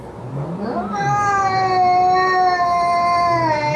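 A domestic cat's long, drawn-out yowl: it starts low about a second in, holds steady for a couple of seconds, then climbs in pitch near the end. It is the threatening caterwaul of a cat squaring off with another cat before a fight.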